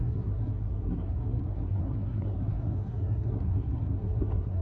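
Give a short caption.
Outboard motor on a small skiff running steadily at low trolling speed, a constant low drone.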